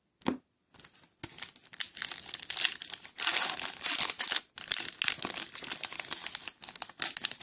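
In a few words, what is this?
pack wrapper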